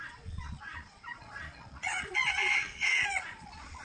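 A rooster crowing. The crow starts about halfway through and lasts about a second and a half, with fainter bird calls before it.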